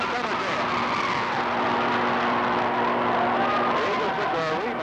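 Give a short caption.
Basketball shoes squeaking repeatedly on a hardwood gym floor during play, over the steady noise of a large crowd of spectators talking and shouting.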